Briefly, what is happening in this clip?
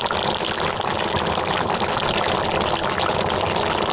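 Small-fish curry simmering in a metal pan: the thick sauce bubbling with a steady stream of small pops.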